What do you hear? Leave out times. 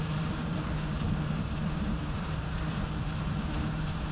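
Steady traffic rumble from the elevated expressway overhead, echoing under the concrete deck, with a constant low hum throughout.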